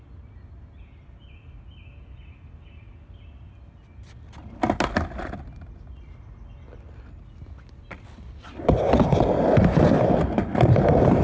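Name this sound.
skateboard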